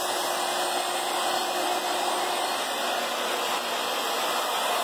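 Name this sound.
industrial machine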